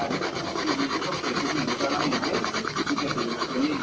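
Pencil shading on paper: the lead scratches and rubs in rapid, even back-and-forth strokes, a faint steady scribbling.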